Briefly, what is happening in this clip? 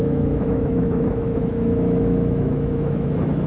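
A 420 PS jet boat's engine running steadily at cruising speed over water rush.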